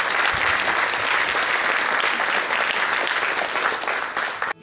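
Audience applauding steadily after a talk, cut off suddenly near the end.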